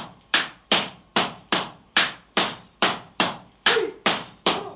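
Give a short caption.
Sledgehammers striking glowing steel on an anvil during Japanese sword forging.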